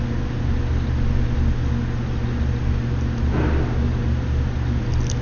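A steady low electrical hum under the recording, with a faint soft rustle about three and a half seconds in and a brief faint click near the end.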